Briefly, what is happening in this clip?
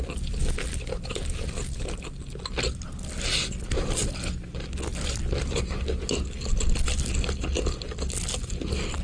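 Close-miked chewing and biting of a spicy Indonesian rice meal eaten by hand.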